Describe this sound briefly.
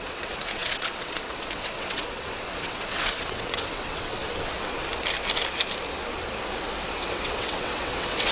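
Heavy rain falling steadily, an even rushing hiss, with a few sharp metallic clicks and clinks now and then from metal tongs against a stainless steel pot.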